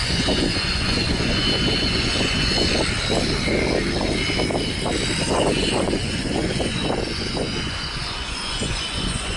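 Electric shearing handpiece running steadily with a whine as it cuts through alpaca fleece.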